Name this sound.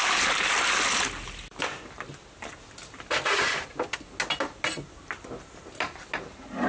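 water, knife chopping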